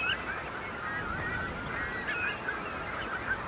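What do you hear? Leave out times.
A large mixed flock of waders and waterbirds calling without pause: many short, overlapping calls, with a low rumble of wind beneath.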